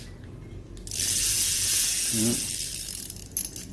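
Daiwa size-2000 spinning fishing reel cranked by hand, its gears and rotor whirring steadily for about two and a half seconds from about a second in. A few clicks of handling surround it. The seller judges the reel to run smoothly.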